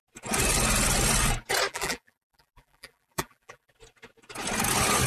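Domestic sewing machine running a small zigzag stitch through layers of fabric, batting and appliqué, in stop-start spurts: a run of about a second, a short burst, then a pause of a couple of seconds with a few small clicks before it starts sewing again near the end.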